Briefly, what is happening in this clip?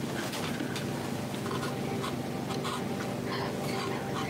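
Young chicks peeping faintly in short high chirps scattered through, with light clicks and scratches as they move on straw bedding, over a low steady hum.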